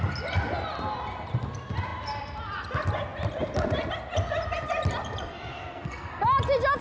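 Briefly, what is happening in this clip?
Indoor netball match sound: shoes squeaking and feet and ball thudding on a wooden sprung court, with players' calls echoing in the hall.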